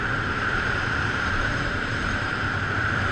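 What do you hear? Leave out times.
Steady rushing noise of downhill skiing picked up by a body-worn action camera: wind over the camera and skis sliding on packed snow, with no change in pace.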